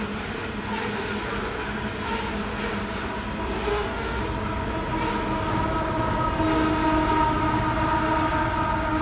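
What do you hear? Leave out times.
QR National coal hopper wagons rolling past, steel wheels running on the rails.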